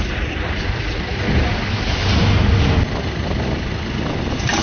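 Steady low rumble of outdoor traffic noise with wind on the microphone, swelling slightly about two seconds in; a sharp click at the very start.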